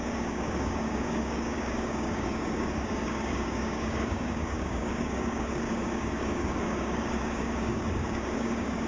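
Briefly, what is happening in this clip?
Crane Carrier garbage truck with a Heil PowerTrak rear-load packer, its diesel engine running steadily as the packer's hydraulics work after a cart dump.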